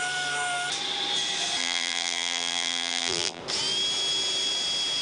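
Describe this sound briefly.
An air-powered orbital sander running with a steady high whine on a wooden board. After quick cuts it gives way to a cordless drill-driver spinning steadily as it drills into the corner of a wooden box.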